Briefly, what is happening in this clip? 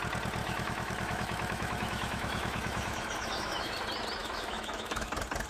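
Birds chirping throughout.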